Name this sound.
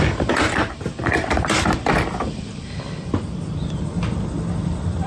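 pet carrier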